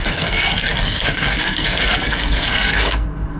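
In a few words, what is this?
plastic bag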